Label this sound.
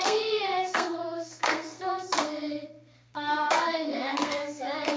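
children singing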